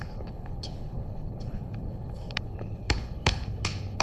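Hand claps and thigh slaps beating out a rhythm: a few soft hits early on, then three sharp ones a little under half a second apart near the end, over a steady low hum.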